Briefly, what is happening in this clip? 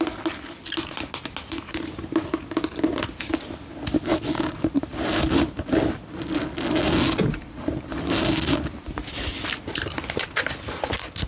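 Long fingernails tapping and scratching on a hardcover book's cover in quick, uneven clicks.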